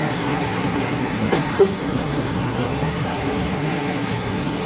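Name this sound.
aircraft cabin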